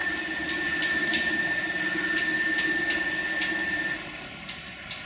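Electric screw lifting jacks running with a steady high whine and hum as they raise a railway passenger coach, stopping about four seconds in. Light metallic clicks come through now and then.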